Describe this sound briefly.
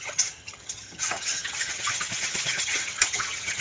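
Swamphen bathing in a shallow plastic basin of water, splashing with its wings and body.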